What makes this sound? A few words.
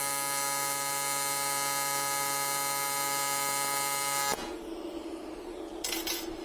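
TIG welder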